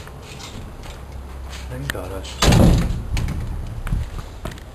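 A door slamming shut once, about halfway through: a single loud bang that dies away over a second or so.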